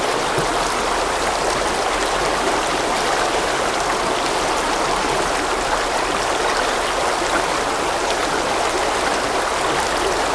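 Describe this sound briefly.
Rushing stream: a steady, unbroken rush of running water.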